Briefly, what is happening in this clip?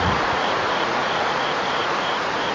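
Steady rushing of wind in the trees and on the camcorder microphone.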